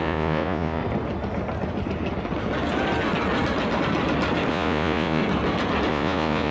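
A fireworks barrage firing without a break: a dense, steady rush of crackling and popping made of countless small reports.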